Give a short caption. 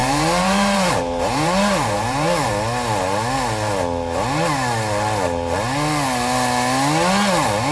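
Gas chainsaw cutting pecan wood, its engine pitch rising and sagging as the chain bites.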